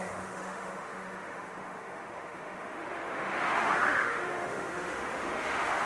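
Cessna 208B Grand Caravan's single turboprop engine running with a steady whine, while rushing noise swells and fades twice, about four and six seconds in.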